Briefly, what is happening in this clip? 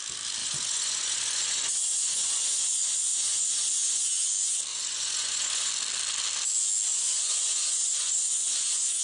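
Ferrex 40 V cordless angle grinder running and grinding an old metal hook: a steady motor hum under a loud grinding hiss. The hiss dips briefly several times along the way.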